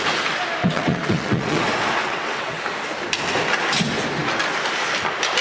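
Ice hockey play on a rink: a steady scrape of skates on the ice, with several sharp clacks of sticks and puck.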